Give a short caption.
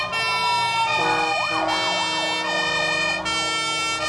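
Fire engine sirens.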